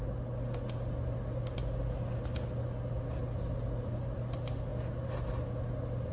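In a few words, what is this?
computer mouse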